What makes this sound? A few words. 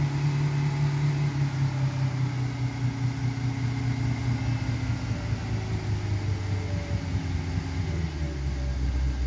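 boat engine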